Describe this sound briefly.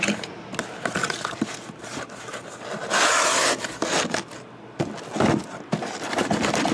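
A cardboard shipping case being opened by hand.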